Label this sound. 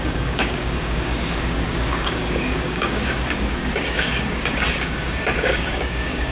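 cutlery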